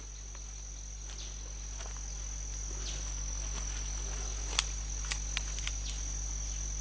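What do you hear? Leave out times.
Machete chopping bamboo.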